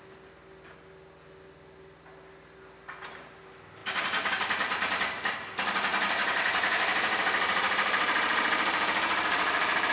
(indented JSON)
{
  "title": "Antoniusschacht, Zürich, Schweiz - Tunnelbau S-Bahn",
  "date": "1987-05-11 16:06:00",
  "description": "Menzi Muck nah\n1987",
  "latitude": "47.37",
  "longitude": "8.56",
  "altitude": "430",
  "timezone": "Europe/Zurich"
}